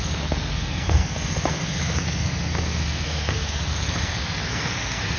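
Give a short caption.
Pop-up lawn spray sprinkler heads running, a steady hiss of water spray.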